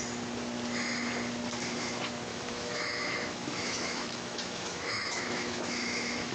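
A person breathing close to the microphone, soft nasal puffs of breath about once a second, over a steady low hum.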